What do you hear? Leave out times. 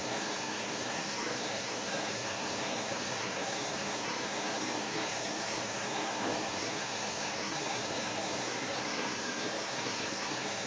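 Steady rushing noise inside a moving light rail car: running noise of the train with a faint steady whine, unchanging in level throughout.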